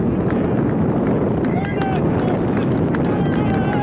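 Wind rumbling on the microphone, with short high shouts from voices on the rugby pitch about halfway through and again near the end.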